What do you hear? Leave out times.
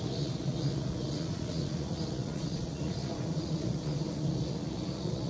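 Steady low outdoor rumble, like distant traffic or an aircraft, with a faint high hiss pulsing evenly over it.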